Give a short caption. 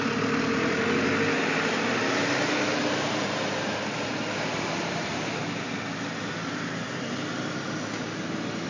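Boeing 737-200's Pratt & Whitney JT8D jet engines running as the airliner taxis closer.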